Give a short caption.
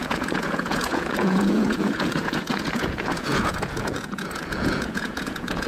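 Mountain bike riding down a rough downhill trail: a steady rush of tyres over dirt and rock, with constant rattling and knocking from the bike over bumps.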